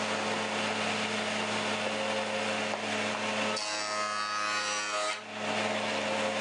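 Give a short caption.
Table saw running steadily while a pine board is pushed through it for shallow profile cuts.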